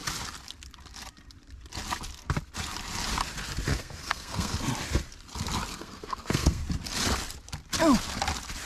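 Plastic bags and food packaging crinkling and rustling as a gloved hand digs through a dumpster of discarded produce, with small knocks of items shifting. A short voice sound near the end.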